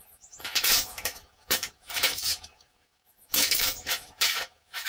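Metal parts clattering and scraping on a steel-topped workbench as a cut half chainring and a caulking-gun frame are set down and shifted: a handful of sharp knocks in two groups, the first about a second in, the second past halfway.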